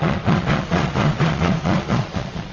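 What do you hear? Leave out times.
Ty42-107 steam locomotive working under steam as it approaches.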